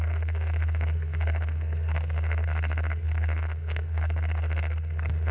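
Mini ultralight trike's engine and pusher propeller running steadily in flight, a low drone with a brighter buzzing rattle that keeps cutting in and out over it: the sound of a broken exhaust silencer baffle.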